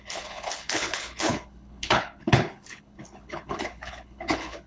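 Brown paper packaging being torn open and crumpled by hand: a run of irregular, rustling ripping sounds.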